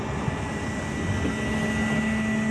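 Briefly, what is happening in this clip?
Rhaetian Railway electric train rolling slowly past with a steady hum.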